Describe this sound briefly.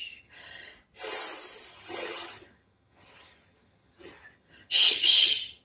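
A woman making voiceless hissing and shushing sounds with her mouth in a run of short breathy bursts, the first faint and the rest louder. These are vocal warm-up noises imitating snow and ice.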